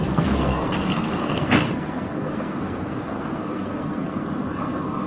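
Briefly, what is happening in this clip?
Wire shopping trolley rattling as it is pushed, its wheels rolling over the store floor.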